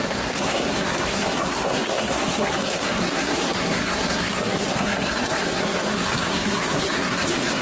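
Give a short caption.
Steady sound of running water, like a stream, without a break.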